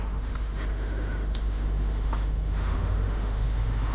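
A steady low hum under faint rubbing as a small craft iron is pushed along a fabric strip that is folding through a plastic bias-tape folding tool on an ironing board.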